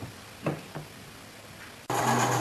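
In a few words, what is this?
nail gun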